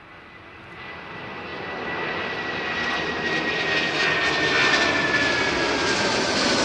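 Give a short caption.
Boeing 747-400 jet airliner with four Rolls-Royce RB211 turbofans passing low overhead and climbing away.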